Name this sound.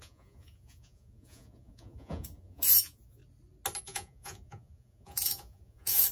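ratchet wrench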